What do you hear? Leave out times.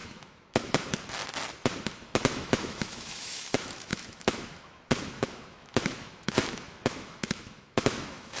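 Svea Fireworks consumer fireworks going off in quick succession: shots launching and shells bursting overhead, a dense run of bangs and crackles with a few short pauses.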